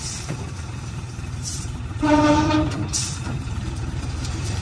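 Multicrop thresher driven by a Swaraj tractor, running with a steady low rumble as soybean plants are fed in. About two seconds in, a short horn toot of about half a second sounds over it.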